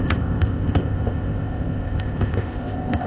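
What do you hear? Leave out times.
A hex key clicking sharply several times as it works in a refrigerant service valve's stripped hex socket, over a steady low motor hum with a thin steady whine.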